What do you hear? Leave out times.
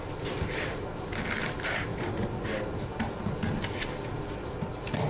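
Scissors cutting a paper pattern.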